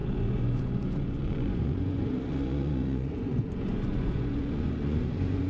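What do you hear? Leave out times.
The Öko-Polo's supercharged two-cylinder direct-injection diesel running on the move.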